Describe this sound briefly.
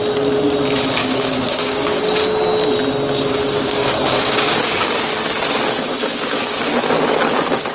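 Vacuum cleaner running over a rug, its motor holding a steady whine while the brushroll picks up crunchy debris.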